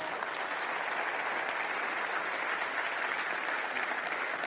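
Large lecture-hall audience applauding steadily at the end of a talk.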